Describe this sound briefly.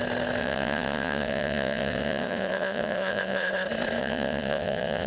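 Racing car engines running at high revs, their pitch stepping up and down with gear changes.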